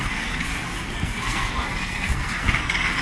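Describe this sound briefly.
Busy city street ambience heard while walking: a steady low rumble of traffic and wind on the microphone.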